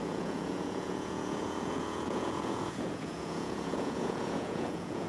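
Royal Enfield Interceptor 650's parallel-twin engine running steadily under way, over a rush of wind and road noise; the engine note shifts about three seconds in.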